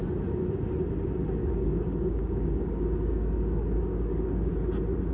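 Steady cabin noise of an Airbus A320-family airliner in cruise: a constant low rumble of engine and airflow noise heard inside the cabin at a window seat over the wing.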